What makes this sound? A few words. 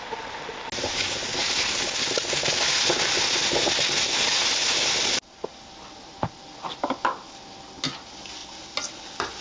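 frying pan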